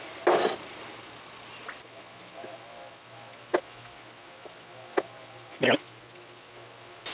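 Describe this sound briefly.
Scattered light clicks and knocks of a plastic bottle and fuel line being handled while Seafoam cleaner is poured into the line.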